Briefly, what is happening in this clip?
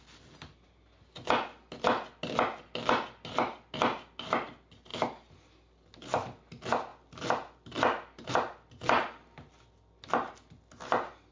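A knife chopping vegetables. First come scattered handling clicks and rustling.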